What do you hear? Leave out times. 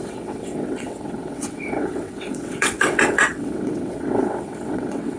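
Cat purring steadily, with sharp clicks now and then, some in quick runs of four or five.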